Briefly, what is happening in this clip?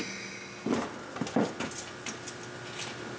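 Clicks and clunks of hands working on a CNC mill's tool changer.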